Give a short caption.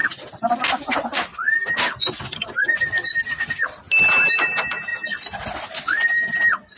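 Young racing pigeons landing on a loft's wire trap.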